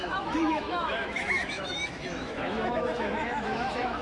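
Speech only: several people talking and chattering over one another.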